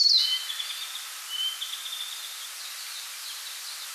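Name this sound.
stream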